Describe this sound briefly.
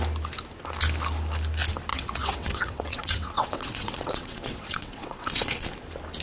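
Close-miked eating of balut: chewing and biting sounds with many short clicks and crackles, including the eggshell cracking and crackling as it is peeled by hand.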